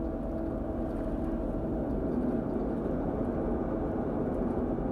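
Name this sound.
ship engine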